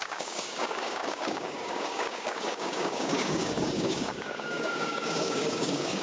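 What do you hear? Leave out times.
New York City Subway train running at speed on outdoor track, heard from a camera mounted on the outside of the car: a steady rush of noise with wheels clicking over the rails.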